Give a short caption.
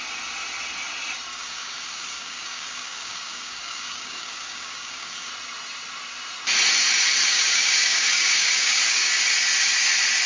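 Steam hissing out of an 1892 Manning Wardle steam locomotive.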